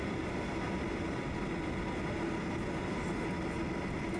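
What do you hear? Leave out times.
Cabin noise of a Boeing 737-800 taxiing after landing: its CFM56-7B turbofan engines at idle thrust, heard as a loud, steady drone with a faint steady whine above it.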